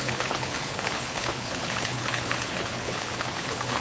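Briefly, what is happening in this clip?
Rain falling: a steady hiss dotted with many small ticks of drops striking surfaces.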